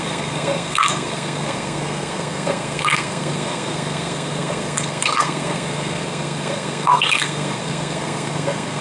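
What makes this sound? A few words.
dripping liquid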